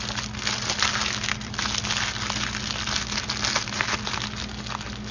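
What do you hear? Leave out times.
Plastic packaging of a diamond painting kit crinkling as it is handled: the clear wrap around a rolled canvas and a plastic bag of drills.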